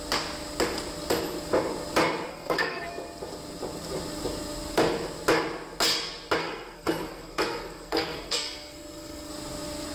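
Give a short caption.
Granite being split in a Steinex hydraulic stone splitter, with a steady machine hum underneath and scattered sharp knocks of stone.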